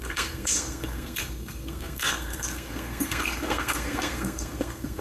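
Close-miked eating sounds from sucking and picking meat off a chicken wing bone: a string of sharp wet mouth clicks and smacks, the loudest about two seconds in.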